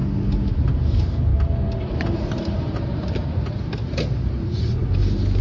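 Low rumble of a car's engine and tyres heard from inside the cabin, growing louder near the end as the car pulls out onto the road.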